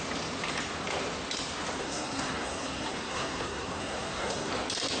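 Steady hiss of rain, with a few light tool clicks; near the end a ratchet wrench clicks briefly as it works on a spark plug.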